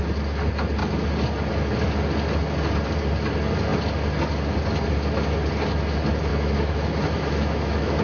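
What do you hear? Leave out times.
Miniature railway locomotive running, heard from the cab as a steady low rumble.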